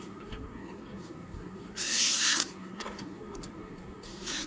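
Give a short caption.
Plastic LEGO bricks being handled.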